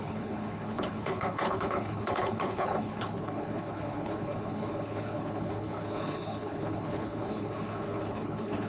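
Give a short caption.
Screwdriver driving motherboard screws into the standoffs of a steel PC case: scattered groups of small metallic clicks and taps, over a steady low hum.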